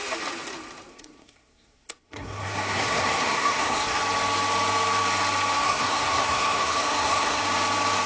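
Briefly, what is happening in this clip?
Lathe motor and spindle running with a steady whine while a carbide-insert boring tool cuts an undercut in the bore of a mild steel billet.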